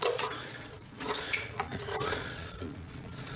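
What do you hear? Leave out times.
Engine-bay wiring harness being handled and pulled up: wires rustling and plastic connectors clicking and knocking against each other and the engine, in scattered light clicks.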